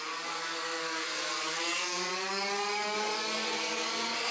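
A vehicle engine running with its pitch rising slowly and steadily as it speeds up.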